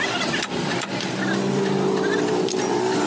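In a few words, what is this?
vehicle engine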